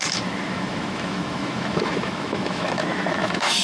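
An EpiPen auto-injector fires with one sharp click near the end, followed by a brief hiss. A few fainter plastic handling clicks come before it.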